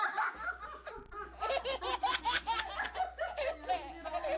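Women laughing hard, in quick repeated bursts of pitched laughter.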